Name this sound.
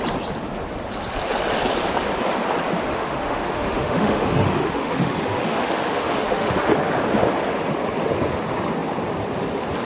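ocean waves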